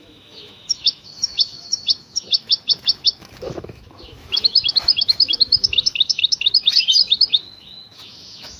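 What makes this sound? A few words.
goldfinch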